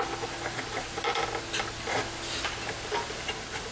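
Small, scattered clicks and taps of fingers handling a plastic wiring connector as it is pushed home onto an amplifier circuit board, over a faint steady hum.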